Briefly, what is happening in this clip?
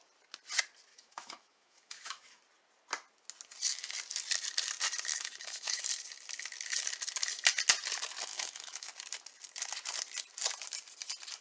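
Plastic wrapper on a 1994 Flair baseball card pack crinkling and tearing as it is peeled open. It is preceded by light clicks and snaps of cards and the pack being handled.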